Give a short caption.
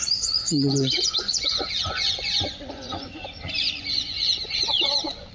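A flock of chickens clucking and chirping: a steady stream of quick, high chirps with lower clucks mixed in.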